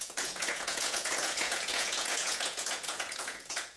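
Audience applauding at the end of a talk, dense clapping that tapers off near the end.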